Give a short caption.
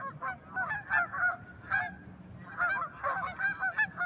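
A flock of Canada geese honking: many short calls overlapping without a break.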